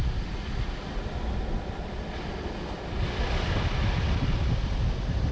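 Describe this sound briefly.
Wind rumbling on the microphone over the steady road noise of a moving car, with a few brief louder rushes of sound.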